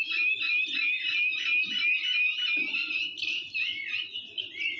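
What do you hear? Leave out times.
A crowd of young chicks peeping all at once, a dense high chatter of overlapping calls.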